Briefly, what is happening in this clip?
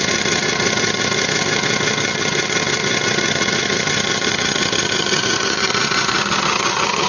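Mazda 13B two-rotor rotary engine in a 1971 Datsun 1200 coupe running.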